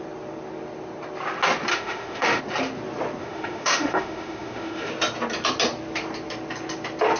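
Sharp clicks and clacks from handling the IMSAI 8080: two loud clacks about two seconds in, then a quicker run of clicks from its front-panel paddle toggle switches, over a faint steady hum.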